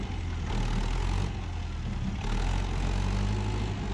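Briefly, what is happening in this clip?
Renault 651 tractor's diesel engine running under work, its note rising and falling, with scattered knocks and clatters over it.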